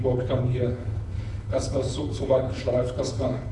niederheimbach: burg sooneck - sooneck castle tour 1
guided tour through sooneck castle(1), atrium, guide (out of breath) begins his explanations of the castle's history
the city, the country & me: october 17, 2010